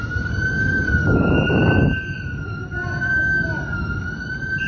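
A siren sounding one high, slowly wavering tone over a steady low background rumble. A second, higher tone comes in twice, and a short rush of noise about one and a half seconds in is the loudest moment.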